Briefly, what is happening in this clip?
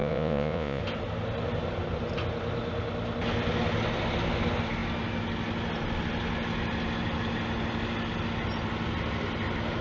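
Detroit Diesel engine of the Earthquake four-wheel-drive tractor running as it drives past towing plows.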